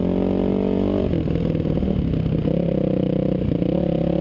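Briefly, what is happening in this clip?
Sport ATV engine running hard across sand, its revs rising and falling again and again as the throttle is worked.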